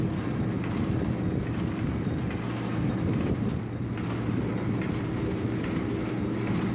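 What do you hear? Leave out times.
Popcorn pouch-packing machine running steadily, a form-fill-seal packer with a rotating cup filler. It gives a constant motor hum under a continuous mechanical clatter.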